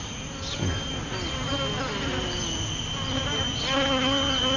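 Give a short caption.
A colony of Asian honey bees (Apis cerana) buzzing faintly in a tree hollow while a hand rests on the cluster.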